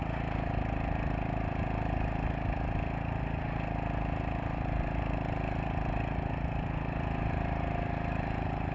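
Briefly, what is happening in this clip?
Petrol-engined rail grinder running steadily, its abrasive wheel grinding the head of a steel rail to finish a fresh weld, with sparks flying. The small engine and the grinding of wheel on steel form one unbroken sound.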